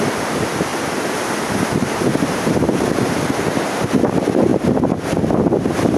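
Gusty tropical-storm wind buffeting the microphone over the steady wash of heavy surf. The gusts grow stronger about two-thirds of the way through.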